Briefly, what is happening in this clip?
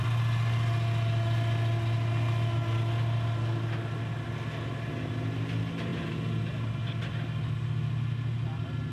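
1947 Tatra 87's air-cooled overhead-cam V8 running.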